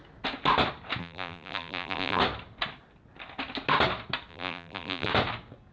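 Nerf Zombie Strike Nail Biter dart blaster being worked to fire: clattering plastic clicks and clacks in four bursts, about one every one and a half seconds.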